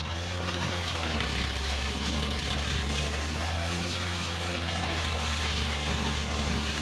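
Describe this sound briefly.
Rayco RG50 stump grinder's engine running hard while its cutter wheel grinds through a stump. The engine note wavers and sags several times as the wheel bites into the wood.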